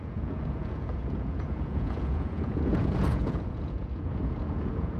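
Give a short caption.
Road and engine noise heard from inside a moving car: a steady low rumble, with a few sharp knocks and rattles as it rides over rough, patched pavement.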